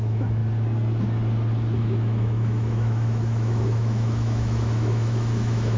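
Outboard motor running at steady speed as the boat moves across open water: a constant low drone over the rush of wind and water.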